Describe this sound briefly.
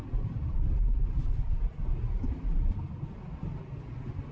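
Steady low road rumble and tyre noise inside the cabin of a moving Tesla electric car, with no engine note.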